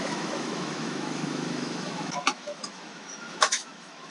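Street traffic hum, then a large knife chopping into the husk of a king coconut: one sharp strike about halfway through, a quick double strike, and another strike near the end.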